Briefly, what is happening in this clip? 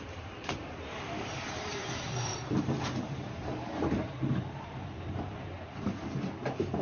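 Cardboard packaging being handled: an inner box slid out of its printed outer carton and its lid flaps opened.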